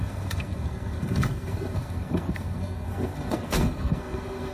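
Vehicle engine idling steadily, with knocks and clunks as someone climbs out of a pickup truck, and the door shut with a loud thump about three-quarters of the way through.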